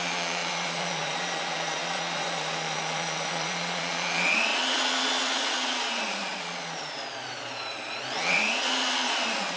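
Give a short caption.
AOCKE AX16RE magnetic drill press's 1350 W motor winding down.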